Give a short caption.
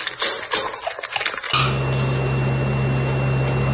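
A white tiger cub sucking and smacking at a milk bottle, a quick run of wet clicks.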